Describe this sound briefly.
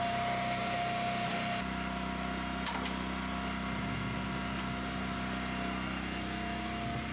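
Engine on a small fishing boat running steadily, with a steady high whine over it.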